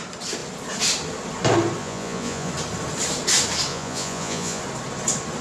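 Kitchen items being handled off-screen: a few light clicks and knocks, the loudest about two seconds in.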